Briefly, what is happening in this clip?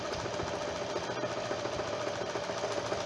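Usha Janome Wonderstitch electric sewing machine running at a steady speed, stitching red embroidery thread into fabric stretched in a hoop, with a steady hum.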